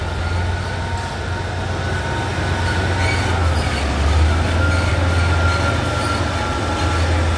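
Diesel shunting locomotive running: a steady low engine rumble that swells a little about halfway through, with a faint thin whine above it.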